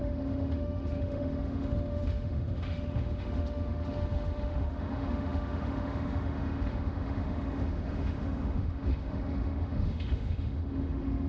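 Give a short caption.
Alexander Dennis E40D double-decker bus driving, heard from inside the cabin: a deep rumble under a loud whine, which the owner likens to a Voith-sounding differential at speed.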